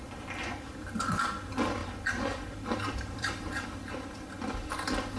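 Crunching and chewing of hard, crunchy spicy corn snacks: Flamin' Hot Cheetos and Takis. About a dozen short, irregular crisp crunches.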